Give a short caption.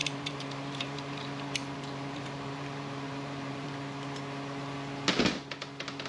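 Steady machine hum with a low drone and a row of higher overtones from shop equipment, under light clicks and clinks of small metal transmission parts being handled on the bench.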